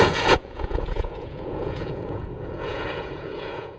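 A Cesaroni M2250 high-power rocket motor firing at liftoff: very loud for the first half second, then dropping to a steadier, fainter roar with crackling that fades near the end.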